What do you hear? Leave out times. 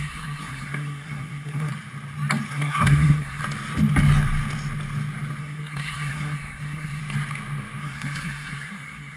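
Ice hockey play close to the net: skate blades scraping the ice and sharp clacks of sticks and puck, several of them.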